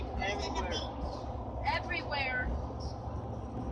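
Steady low road and engine rumble heard from inside a car moving at highway speed. Brief high-pitched voices come twice, near the start and about two seconds in.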